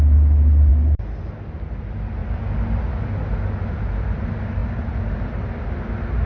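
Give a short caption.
Outdoor background noise.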